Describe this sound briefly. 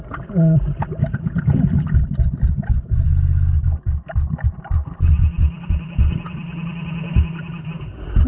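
Underwater: stones and gravel clicking and scraping as a gloved hand digs into the gravel lake bottom.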